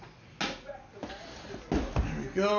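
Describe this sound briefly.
A cardboard trading-card hobby box being opened and its foil-wrapped card packs taken out and set down on a table: scattered knocks and thuds of cardboard and packs, with crinkling of the foil wrappers.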